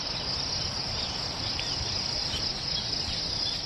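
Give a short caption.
Steady high-pitched chorus of insects.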